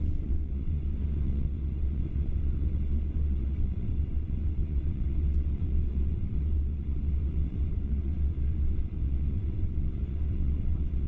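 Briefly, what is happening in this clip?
Steady low rumble of engine and airflow noise inside the cabin of a Boeing 737-800 airliner descending on approach, heard from a window seat over the wing.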